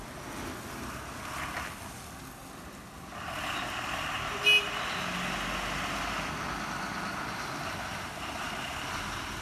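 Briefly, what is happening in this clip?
Bus engines and street traffic running at a bus stand.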